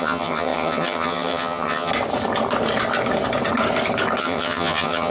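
Spoon stirring rice-and-pepper powder into a cup of water, clinking irregularly against the sides, over the bubbling of curry in a pressure cooker.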